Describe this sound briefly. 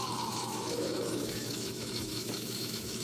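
Pancake batter sizzling steadily as it is poured into a hot frying pan.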